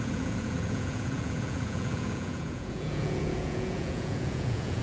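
Steady low rumble of motor vehicle engines and traffic, with a higher steady hum over the first three seconds that then stops.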